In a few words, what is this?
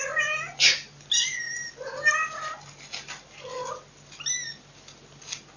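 kitten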